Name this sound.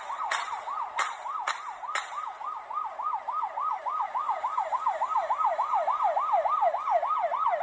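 siren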